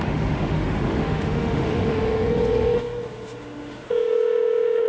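Phone ringback tone heard through a smartphone while an outgoing call rings: a steady beep about two seconds long, then a short gap, then the next ring starting about four seconds in. A steady background noise lies under the first ring and stops about three seconds in.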